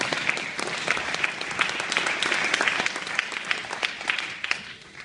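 Audience applauding, a dense patter of irregular claps that dies away near the end.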